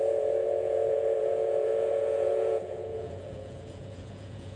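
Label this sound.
steam train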